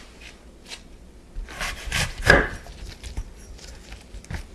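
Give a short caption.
Knife chopping apple on a cutting board.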